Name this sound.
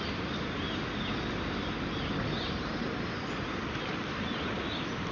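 outdoor ambience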